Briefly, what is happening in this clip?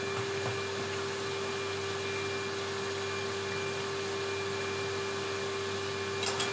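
Urad-dal vadas deep-frying in hot oil in a wok, sizzling steadily, with a dozen or so sharp clicks of a wire spider skimmer against the pan.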